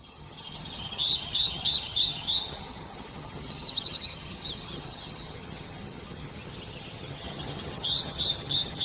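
A songbird singing over a steady hiss of woodland ambience that fades in at the start: a phrase of about five quick, high repeated notes about half a second in, a fast trill shortly after, and the five-note phrase again near the end.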